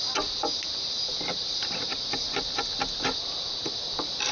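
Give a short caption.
Steady high-pitched chirring of insects, with scattered sharp knocks and taps from wood being worked.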